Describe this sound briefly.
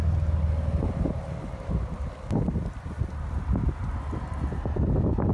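Wind buffeting a phone's microphone while riding a bicycle: a heavy, uneven low rumble that swells and drops with the gusts.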